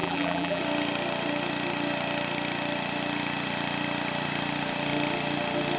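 Small gasoline engine of a log splitter running steadily at an even pitch.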